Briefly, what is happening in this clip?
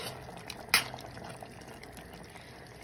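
Metal spoon stirring a thick meat, potato and tomato stew in a stainless-steel pot: wet sloshing of the sauce with a few sharp clinks of the spoon against the pot.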